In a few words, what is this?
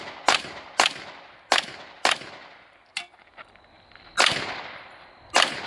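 pistol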